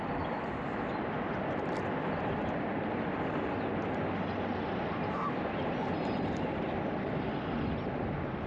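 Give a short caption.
Geese honking a few times over a steady rushing background noise.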